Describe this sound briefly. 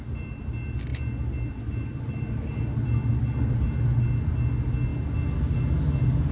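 Nathan K5LLA five-chime air horn on a BNSF SD70ACe locomotive sounding two long blasts.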